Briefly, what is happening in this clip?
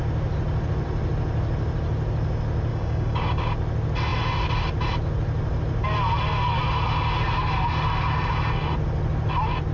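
Semi-truck diesel engine droning steadily inside the cab at highway speed, with road noise.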